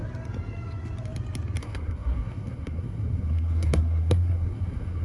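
Handling knocks and clicks from a phone camera being moved and fitted onto a tripod, over a steady low rumble of city traffic.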